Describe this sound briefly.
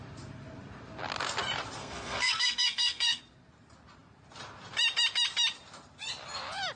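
Parakeet calling in quick runs of harsh, repeated notes: a fast string of about nine, a short rasp.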